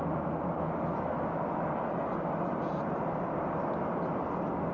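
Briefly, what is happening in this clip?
Antonov An-28's two turboprop engines running as the aircraft rolls along the runway.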